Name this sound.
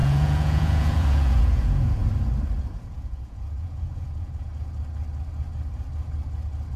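van engine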